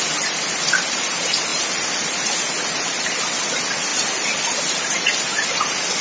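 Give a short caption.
Steady rain falling on trees and wet ground: an even, constant hiss with scattered single drops plinking and splatting now and then.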